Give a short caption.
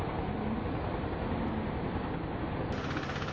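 An engine running steadily with a low, even hum.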